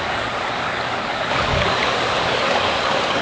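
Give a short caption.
Shallow river running over rocks, a steady rush of water.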